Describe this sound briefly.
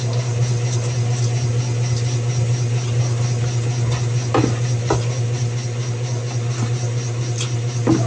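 Someone eating roast chicken by hand: a handful of short clicks and smacks from chewing and handling the food, over a steady low hum.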